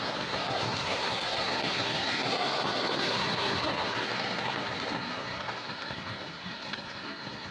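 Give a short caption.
Hornby Coronation Scot model trains running around a model railway layout.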